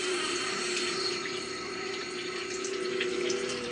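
Rottler CNC cylinder hone running with its spindle turning: a steady, even whir with a faint hum.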